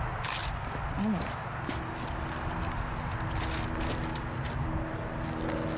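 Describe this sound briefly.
Small one-row push corn planter rolling over hard, lumpy soil, with scattered clicks and knocks from its wheels and seed mechanism, over a steady low hum.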